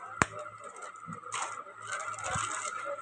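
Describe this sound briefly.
Plastic goods and their plastic wrapping being handled: crinkling and scraping with a few sharp clicks.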